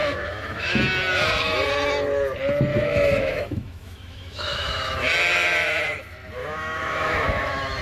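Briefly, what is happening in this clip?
Many lambs bleating over and over in a crowded pen, their calls overlapping, with a steady low rumble underneath.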